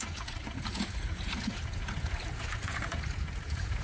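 Small waves lapping against shoreline rocks over a steady low rumble, with a few sharp clicks and taps scattered through, a quick cluster of them about three seconds in.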